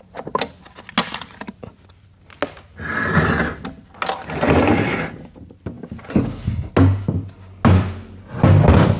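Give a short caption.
Knocks, clatters and scraping of metal transmission parts and hand tools being handled during a teardown.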